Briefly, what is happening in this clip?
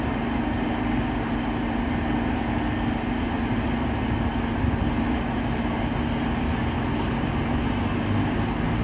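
British Rail Class 150 Sprinter diesel multiple unit's underfloor Cummins diesel engines running steadily at idle while the unit stands at the platform. The drone is even throughout.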